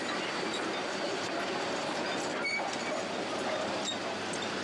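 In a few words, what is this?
steam train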